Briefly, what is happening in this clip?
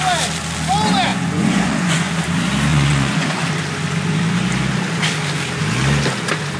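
Jeep Cherokee engine running as the Jeep wades through deep water, its revs swelling a few times.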